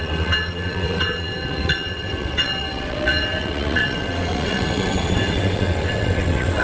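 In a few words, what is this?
locomotive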